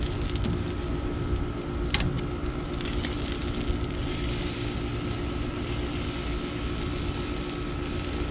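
Steady background hum and hiss at a charcoal grill, with a couple of sharp clicks of metal barbecue tongs as the meat on the grate is turned, the clearest about two seconds in.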